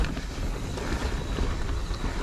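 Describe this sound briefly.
Mountain bike descending a rough dirt trail at speed: steady wind rush on the microphone with tyre noise and frequent knocks and rattles from the bike over roots and rocks.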